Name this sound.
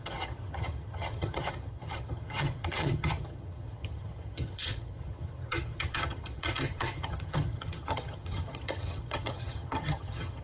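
modem handling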